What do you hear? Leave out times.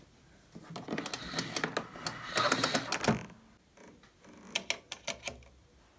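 A series of clicks, knocks and rustling from handling.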